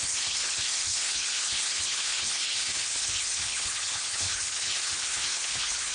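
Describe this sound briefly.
Onion and peppers frying in olive oil in a pan, with stirring.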